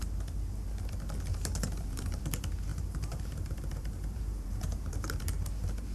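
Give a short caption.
Computer keyboard being typed on, irregular keystrokes coming in short bursts with pauses between them.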